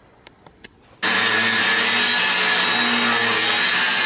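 Angle grinder running against steel, starting abruptly about a second in and then holding a loud, steady, high-pitched grinding with a hum underneath. A few faint taps come before it.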